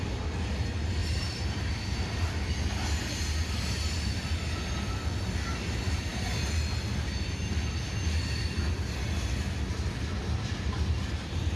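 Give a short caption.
Freight train cars rolling past: a steady low rumble of steel wheels on rail, with thin high-pitched wheel squeal coming and going over it.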